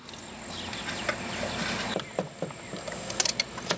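Pliers working a metal hose clamp on an engine's PCV hose: a quick cluster of sharp clicks at the start, then a few scattered clicks, over a steady low rumble.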